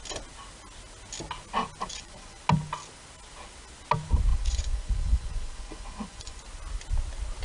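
Ratchet wrench clicking in short runs as a spark plug is turned in its well, with two sharp metallic knocks a little before halfway. A low rumbling noise comes in just after the second knock and continues.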